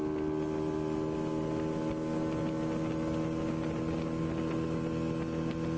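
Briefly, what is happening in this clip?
Jet ski engine running steadily at speed while towing a banana boat, over the rush of water and wind.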